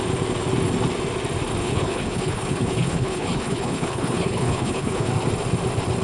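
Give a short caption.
Glass siphon (vacuum) coffee maker bubbling steadily: water boiling in the lower globe over the methylated-spirit burner sends vapour up the tube, keeping the brew up in the top chamber, with a low, uneven burbling rumble.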